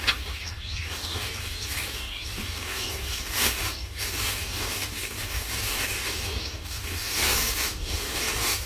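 Outdoor ambience: a steady low wind rumble, with a small bird chirping in a quick repeated series during the first half. A few light clicks and knocks come as fishing rods and tackle are handled, and the rumble grows louder near the end.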